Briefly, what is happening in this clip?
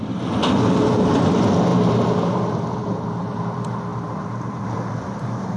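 Road traffic on a highway bridge: a steady low rumble.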